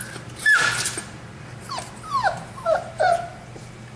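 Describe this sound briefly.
Young puppy whimpering and yelping.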